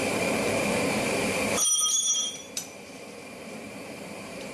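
A steady rushing noise cuts off abruptly about two seconds in, at the moment a hammer blow on a bar over the anvil's hardy rings out with a short bell-like metallic ring; a single sharp tap follows a moment later.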